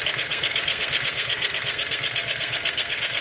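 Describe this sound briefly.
Small geared electric starter motor cranking a 43cc two-stroke chainsaw engine through white plastic gears, a loud, fast, even mechanical rattle and whir.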